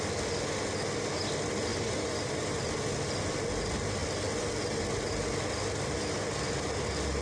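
Steady low rumble and hiss of a stove burner heating a pot of melting ghee, the rumble swelling a little about halfway and again near the end.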